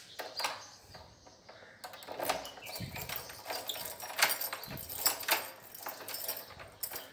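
Lock and handle of a wooden door rattling and clicking as someone works to open it, a run of sharp clicks and knocks with a few louder knocks in the middle.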